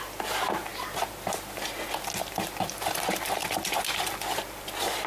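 Wooden spoon stirring a semolina-and-kefir mixture in a plastic bowl, knocking and scraping against the bowl in quick, irregular clicks.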